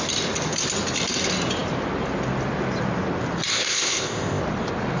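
Metallic jingling and clinking of cavalry kit, with a sharper cluster of clinks about three and a half seconds in, over a steady low background hum.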